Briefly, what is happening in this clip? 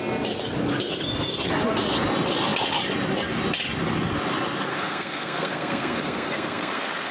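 Sliced onions sizzling in a hot wok over a gas flame while a steel ladle stirs them, scraping against the wok.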